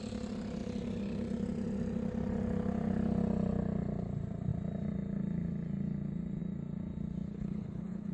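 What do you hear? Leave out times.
Motorcycle passing by.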